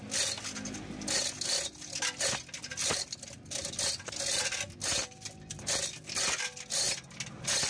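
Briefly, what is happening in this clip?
Manual chain hoist being worked by hand, its steel chain rattling and clinking in quick, irregular runs through the block as a car engine is lowered out of the engine bay.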